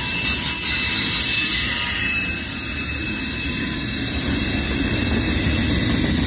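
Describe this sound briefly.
Loud screeching of a passing freight train's wheels as its covered hopper cars roll by.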